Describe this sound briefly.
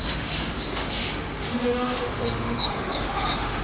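Muscovy ducklings peeping as they feed.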